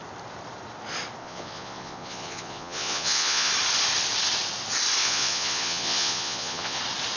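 Dogs, one a beagle, rooting through a deep pile of dry leaves: two loud bursts of leaf rustling and snuffling about three and five seconds in, over a steady hiss.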